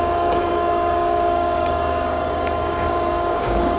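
Okamoto ACC-1224-DX surface grinder running with its hydraulics and grinding-wheel spindle on and the table traversing under power cross-feed: a steady machine hum with a high, even whine, a few faint ticks, and a low thump near the end.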